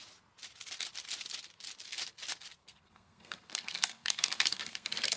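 Clear plastic vacuum storage bag crinkling and crackling as suction draws it down tight around the clothes inside. Irregular rustles, louder from about three seconds in.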